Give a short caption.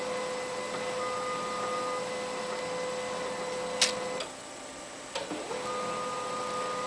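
Desktop laser printer running.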